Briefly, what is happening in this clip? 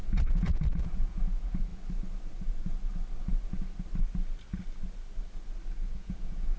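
Bicycle ride on a gravel trail heard from a bike-mounted camera: a steady low rumble of wind and vibration.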